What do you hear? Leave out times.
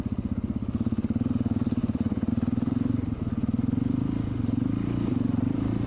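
Enduro dirt bike engine running steadily at part throttle, recorded close from the rider's own bike, with small rises and falls in revs.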